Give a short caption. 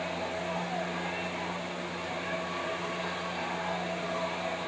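A steady low machine hum with faint voices underneath.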